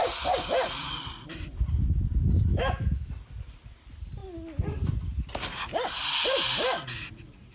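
Trapped wild polecat hissing and giving short, sharp defensive calls in two bouts, right at the start and again about five and a half seconds in. A low rumble and a few sharp knocks fill the gap between them.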